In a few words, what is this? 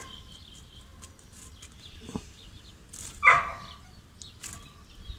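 animal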